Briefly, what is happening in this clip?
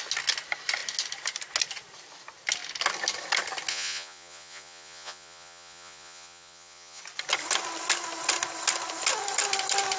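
Electric household sewing machine stitching in four short runs, its needle clicking rapidly over a motor whine, stopping and starting again.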